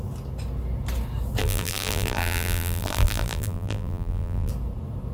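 Small clicks and taps from handling model-kit parts and LEDs on a workbench, with a brief rustle about two seconds in and a sharper knock just after three seconds.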